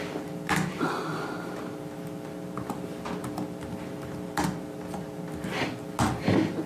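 Scattered key taps and clicks on a laptop keyboard, with a few sharper, louder clicks among them.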